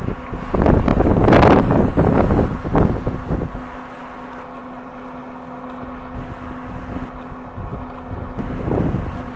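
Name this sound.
wind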